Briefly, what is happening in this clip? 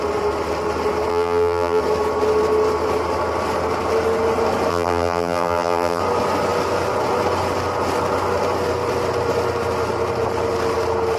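Motorcycle cruising at highway speed: a steady engine drone and wind rush, its pitch drifting slowly up and down.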